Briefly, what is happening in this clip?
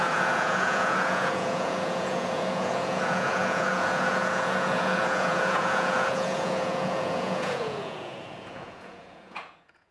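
Workshop vacuum cleaner running, sucking up drilling dust from the bench.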